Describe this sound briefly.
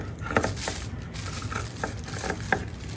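Large fabric shears cutting through a thick cotton quilt: repeated, irregular metallic snips and scrapes as the blades close, over a steady low hum.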